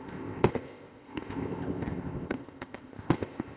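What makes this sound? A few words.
fireworks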